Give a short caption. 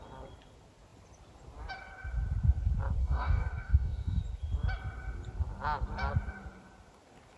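Geese honking repeatedly across the pond, in short calls with brief pauses between them.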